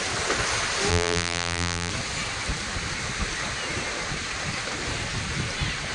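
Arabian Sea surf washing onto a sandy beach: a steady rushing hiss, with irregular low wind gusts buffeting the phone's microphone.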